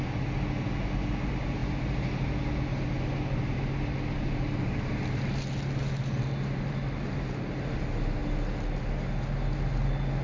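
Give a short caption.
Steady low mechanical drone with a constant hum, echoing in an underground bus hall, with no clear events in it.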